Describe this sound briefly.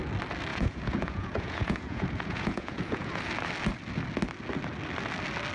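Fireworks display: aerial shells bursting with sharp, irregularly spaced bangs over a continuous crackle of glittering stars.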